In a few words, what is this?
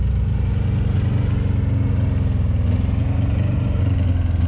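car engine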